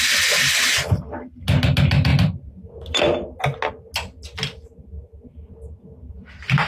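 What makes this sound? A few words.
tap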